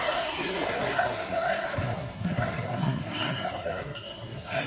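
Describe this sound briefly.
Basketball bouncing on a hardwood gym floor during play, with voices of spectators and players calling out and talking throughout.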